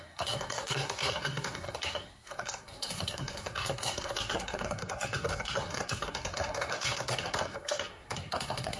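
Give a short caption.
Steady fast typing on a Yui660c CB v2 keyboard with stock 45g Topre switches and stock PBT keycaps.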